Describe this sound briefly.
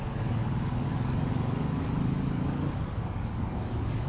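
Busy city road traffic heard from above: cars, buses and motorbikes passing in a continuous low rumble.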